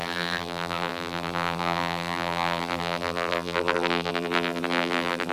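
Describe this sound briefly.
Jet noise from a USAF Thunderbirds F-16 Fighting Falcon in flight overhead.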